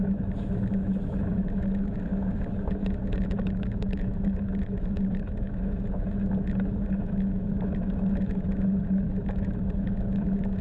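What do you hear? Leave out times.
A bicycle on the move: steady tyre rolling and wind noise with a constant low hum, and scattered light ticks and clicks throughout.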